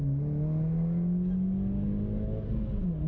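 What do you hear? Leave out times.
Honda Civic Si's four-cylinder VTEC engine at full throttle through a straight-piped exhaust with the muffler cut off, heard from inside the cabin.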